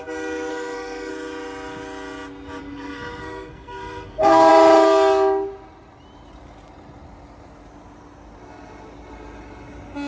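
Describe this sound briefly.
Semi trucks' air horns sounding as they drive past, several notes at once like a chord.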